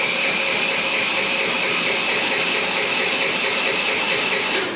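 A Tao Tao 50cc GY6 (139QMB) scooter engine being cranked on its electric starter for about five seconds, with the spark plug out and a compression gauge in the plug hole. It makes a steady whine that starts suddenly and cuts off near the end. This is a compression test: the gauge climbs to 160 psi, exactly where a healthy engine should be.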